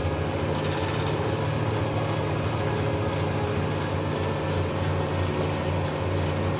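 Vertical cylinder-honing machine running with its hone in a small-block Chevy cylinder bore and a torque plate bolted to the deck: a steady motor hum with a short high tick about once a second.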